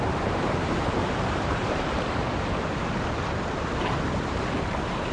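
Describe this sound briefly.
Ocean surf washing and churning around the waterline among rocks, close to the microphone, surging louder several times, with wind buffeting the microphone.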